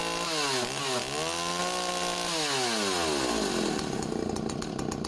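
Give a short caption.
Vintage Al-Ko 5500S two-stroke chainsaw idling steadily.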